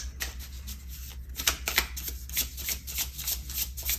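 A deck of tarot cards being shuffled by hand: quick, irregular papery clicks and flicks of the cards, several a second, over a low steady hum.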